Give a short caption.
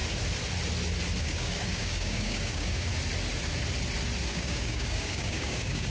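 Steady rain falling on wet paving and pool water: an even, unbroken hiss of drops, with a low rumble underneath.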